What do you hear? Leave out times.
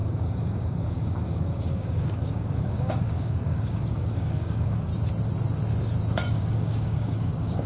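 Steady high-pitched insect chorus over a constant low rumble, with a few faint clicks.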